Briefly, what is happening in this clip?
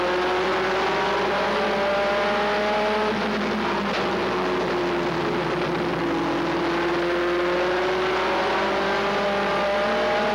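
A race truck's engine heard from inside its own cab at racing speed.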